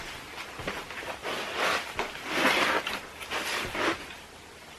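Hands rubbing and smoothing wet clay-sand mortar into the seal along the edge of a ceramic glass cooktop: a string of irregular scraping, swishing strokes.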